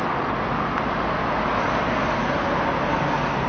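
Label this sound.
traffic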